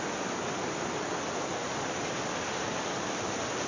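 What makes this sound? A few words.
stream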